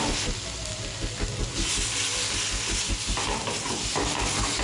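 A wooden spatula stirs and scrapes a thick ginger-garlic-tomato masala with ground spices around a kadai, and the paste sizzles as it fries in oil. The masala is near the end of frying, being cooked until fragrant.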